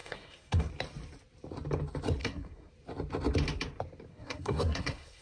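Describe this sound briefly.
Carving gouge cutting into basswood in short repeated strokes.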